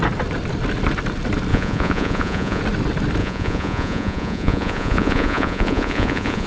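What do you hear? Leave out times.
A mountain bike riding a dirt trail: a steady rush of wind on the microphone over tyre noise.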